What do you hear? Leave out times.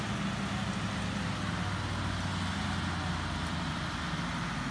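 Several Massey Ferguson diesel tractors running hard under load, chained together to drag a heavily loaded trolley through a soft field. A steady heavy engine drone.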